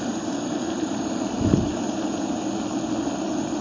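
A steady low hum, with one low thump a little under two seconds in, as a large grass carp is held in shallow water to revive it.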